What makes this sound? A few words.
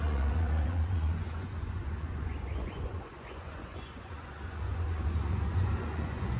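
tractor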